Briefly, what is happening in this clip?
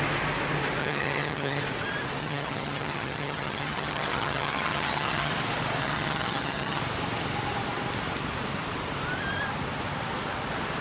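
Steady rushing outdoor background noise.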